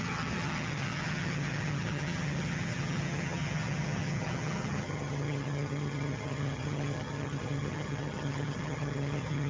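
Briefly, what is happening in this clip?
Shantui SD16 crawler bulldozer's diesel engine running as the machine pushes soil.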